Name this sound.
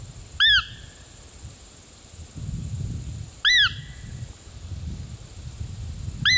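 game call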